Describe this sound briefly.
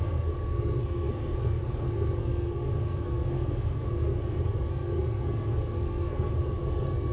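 Boeing 777-200 jet engines heard from inside the cabin: a steady, heavy rumble with a constant hum over it.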